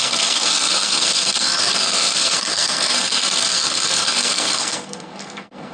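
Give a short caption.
Wire-feed (MIG) welder laying weld beads on a steel engine-mount bracket.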